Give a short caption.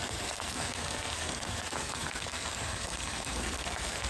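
Steady rain falling through the trees onto dry leaf litter, with many separate drops ticking close by.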